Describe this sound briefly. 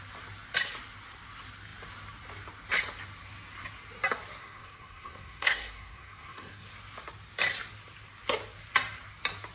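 Cabbage and bok choy sizzling in a hot pan as they are stir-fried.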